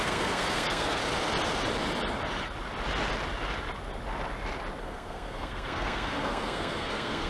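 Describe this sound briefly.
Wind rushing over the microphone of a hang glider's wing-mounted camera in flight.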